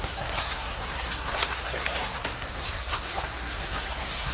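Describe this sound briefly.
Steady rush of flowing water, with faint small clicks and scrapes from a fillet knife cutting along a sockeye salmon's rib cage.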